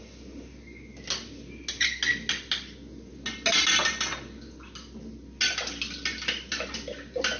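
Clinks and knocks against a Thermomix's stainless steel mixing bowl, coming in several short clusters, as frozen yeast pieces are put in by hand.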